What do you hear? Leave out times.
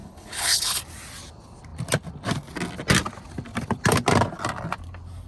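Plastic dashboard trim on a Mercedes-Benz W166 ML350 being pried loose with a plastic trim tool: scattered scraping, with sharp clicks and snaps as the retaining clips let go.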